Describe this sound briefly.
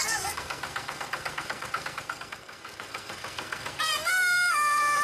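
Tractor engine running with a fast, even putt-putt rhythm.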